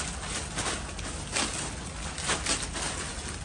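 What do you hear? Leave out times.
Plastic mailer bags and plastic-wrapped clothes crinkling and rustling as they are handled and pulled apart, with many sharp crackles.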